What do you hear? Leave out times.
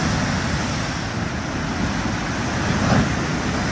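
Tsunami surge water rushing over a seawall and through a flooded yard, a steady wash of moving water with wind buffeting the microphone.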